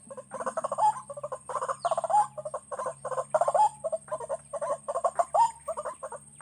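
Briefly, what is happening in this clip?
White-breasted waterhen calling.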